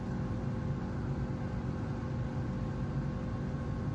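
Fiat Uno's 1.0-litre 8-valve Fire four-cylinder engine running steadily at high revs, around 6,000 rpm, at close to 175 km/h, heard from inside the cabin with road noise underneath.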